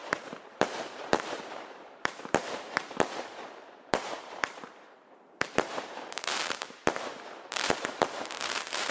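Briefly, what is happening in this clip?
Klasek C6420B Breakboo fireworks cake firing: a fast, irregular run of sharp bangs as its shots burst in the air, with crackle filling the gaps between them.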